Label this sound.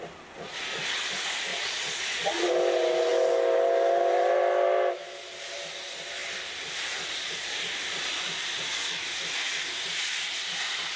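steam locomotive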